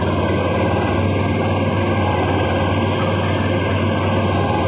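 A boat's engine running steadily, a constant low hum with no change in speed.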